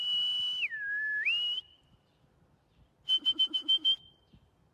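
Whistling: one long high whistled note that drops to a lower pitch and climbs back up, then, after a pause, a quick run of about six short high whistled pips ending in a brief held note.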